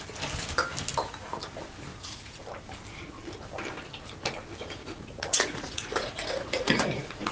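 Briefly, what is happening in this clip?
Chicken McNuggets being chewed and bitten by two people eating quickly, close to the microphone.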